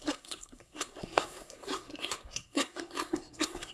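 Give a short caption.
Close-miked chewing as a person eats spoonfuls of rice mixed with biji (bean-curd-dregs) stew and kimchi. It comes as a run of many quick clicks and smacks.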